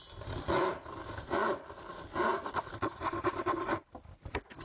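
Wooden frame saw sawing into the end of a spruce board on the push stroke, a rasping scrape about once a second. The strokes stop about four seconds in, followed by a few sharp knocks.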